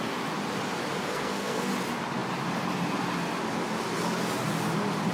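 Steady road traffic noise from a busy multi-lane city road, with cars, taxis, motorcycles and buses driving past.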